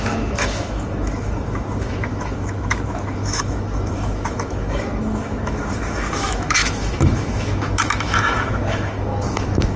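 Handling noise of a plastic waist fan and a lanyard cord being attached: light scattered clicks and taps, with a few sharper plastic knocks in the second half, the loudest about nine and a half seconds in.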